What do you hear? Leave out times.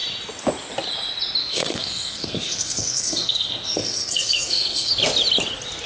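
Woodland birdsong: several small birds chirping and singing without a break, faint, with occasional short snaps and rustles of footsteps in the leaf litter.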